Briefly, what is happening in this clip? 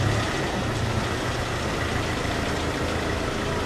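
Steady low rumble of vehicle noise.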